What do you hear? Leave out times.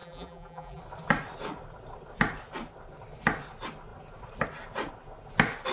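Chef's knife chopping cooked crab and lobster meat on a wooden chopping board.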